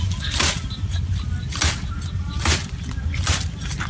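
Dry bamboo stems and brush snapping and being whacked aside, four sharp cracks about once a second.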